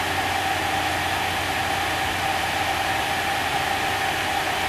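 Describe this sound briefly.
Sapphire Radeon HD 7970 reference blower-style cooler fan running at 60% speed: a steady rush of air with a steady whine.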